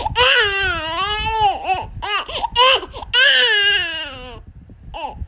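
A goat bleating over and over: about six wavering cries, two of them long, the last ones short and fainter.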